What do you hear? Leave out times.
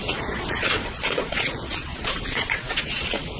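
Tarot cards being shuffled and handled: a string of faint, irregular card clicks and flicks.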